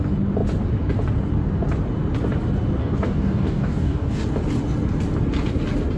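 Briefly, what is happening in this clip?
Steady low rumble and hum inside an E5 series Shinkansen passenger car, with scattered light clicks and knocks.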